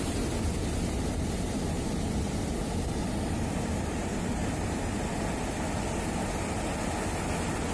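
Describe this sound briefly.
Heavy ocean surf breaking and washing up the beach.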